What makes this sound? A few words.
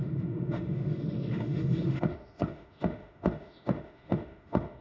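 hammer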